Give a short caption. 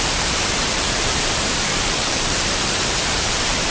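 Several waterfall streams pouring down rock faces into a pool: a steady, unbroken rush of water.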